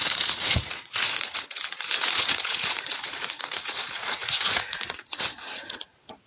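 Crinkling and rustling of packaging as a piece of jewelry is handled, a dense run of small crackles for about six seconds that thins out and dies away near the end.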